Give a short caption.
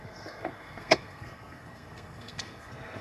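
Cross-head screwdriver driving in the airbox lid screws: a string of small, sharp, irregular clicks and ticks.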